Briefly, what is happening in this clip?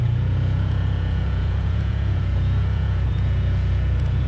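Side-by-side utility vehicle driving along a dirt and grass track.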